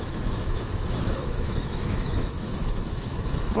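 Steady wind rush on the microphone, with the running noise of a Yamaha cruiser motorcycle underneath, while riding at road speed.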